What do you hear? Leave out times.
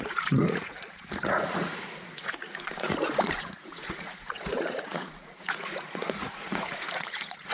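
Double-bladed kayak paddle dipping and pulling through calm water in a steady stroke rhythm, with small splashes and drips and occasional sharp knocks.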